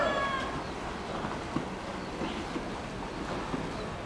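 A high-pitched shout from a spectator, held on one pitch, fading within the first half second, then low poolside noise with faint splashing and a few light knocks.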